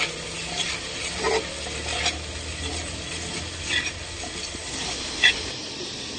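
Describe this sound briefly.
Beef slices sizzling in their sauce in an aluminium wok, a steady hiss, while a spatula and spoon stir and scrape them.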